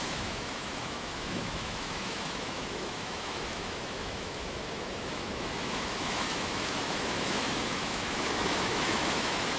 二崁村, Xiyu Township - wind and the tree
Small village, Wind
Zoom H2n MS+XY
Penghu County, Xiyu Township